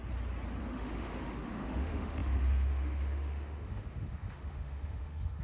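City street traffic: a vehicle passing, its rumble swelling to a peak about two and a half seconds in and then easing off.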